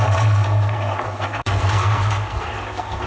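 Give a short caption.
Mini concrete mixer running with a steady low hum.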